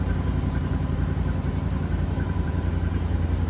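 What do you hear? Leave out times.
Homemade bandsaw sawmill running as its sawhead travels along the track past a squared log.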